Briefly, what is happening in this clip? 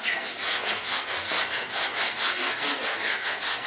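Hand sanding of filled, primed spots on a model jet fuselage.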